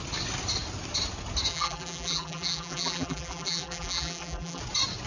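Repeated short, high-pitched chirps or squeaks from a small animal, about two or three a second, with a few louder ones around one and a half seconds in and near the end.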